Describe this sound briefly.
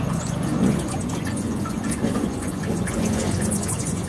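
Hummingbirds at a nectar feeder giving short bursts of rapid, very high-pitched chips. There are three clear bursts.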